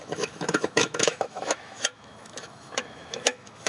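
Metal fuel-filter clamp being worked by hand over the filter and steel fuel lines: a run of light clicks, knocks and scrapes, thickest in the first half and a few more near the end.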